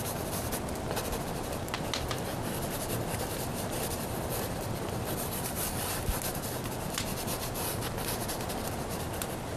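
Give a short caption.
Mixed library ambience: a steady bed of rain and a crackling wood fire, with sharp crackles popping now and then.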